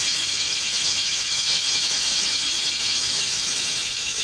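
Makita impact wrench hammering steadily in reverse on a bolt torqued to 700 Nm, a continuous fast rattle of impacts that does not break the bolt loose.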